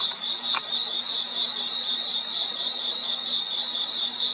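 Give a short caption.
Crickets chirping in a steady, unbroken high-pitched night chorus, with a faint low hum underneath.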